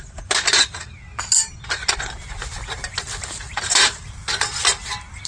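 Metal crossbars of a folding camping table clinking and clicking as they are pulled off and handled: scattered sharp metallic taps, a few together just under half a second in and the sharpest about three and a half seconds in.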